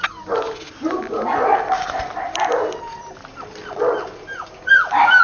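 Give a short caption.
Six-week-old Old Tyme Bulldog puppies yelping and barking, many short high cries that slide up and down in pitch.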